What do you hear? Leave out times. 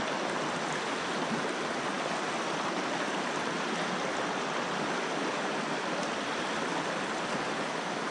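Shallow mountain river running over a stony riffle: a steady rush of flowing water.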